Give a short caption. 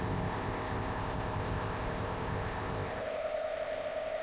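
Electric ducted fan of a Freewing F-35 RC jet, heard from an onboard camera: a steady high whine over wind rush.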